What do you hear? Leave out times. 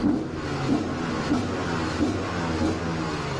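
Gas Gas EC 250 two-stroke enduro motorcycle engine, loud, ridden through a concrete underpass.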